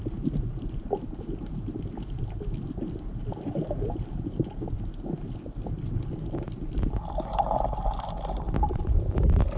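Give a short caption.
Underwater sound from a camera held below the surface while snorkeling: low rumbling water movement against the housing with scattered faint clicks.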